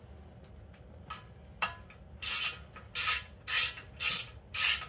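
Hand ratchet tightening a bolt that holds the manifold air pressure sensor on an intake manifold: a couple of faint clicks, then from about halfway a regular run of ratcheting strokes, about two a second.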